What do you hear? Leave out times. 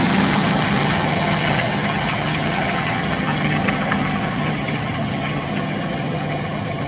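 New Holland TG285 tractor's six-cylinder diesel engine running steadily under load as it pulls a four-furrow reversible plough through the soil.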